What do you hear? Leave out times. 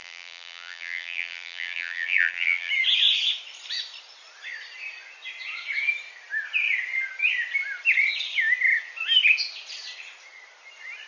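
Birds chirping and twittering in rapid short notes, in two busy spells with a quieter lull between them.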